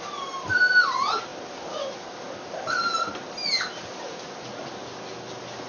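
Squeaky plush toy being chewed by a puppy: a string of short, high, wavering squeaks that stops about three and a half seconds in.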